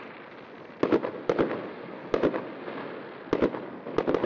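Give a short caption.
Aerial fireworks shells bursting with sharp bangs. A dense run of bangs comes first.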